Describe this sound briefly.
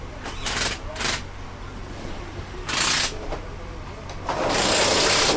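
Rally car engine on the track revving up and down through a corner.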